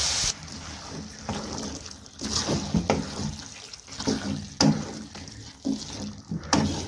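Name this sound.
frying pan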